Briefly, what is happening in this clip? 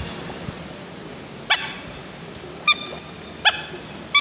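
Waterfowl honking.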